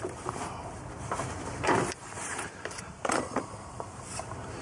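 Engine drive belts being pulled off their pulleys and handled, with two short scraping noises about two seconds in and again a second later over quiet background.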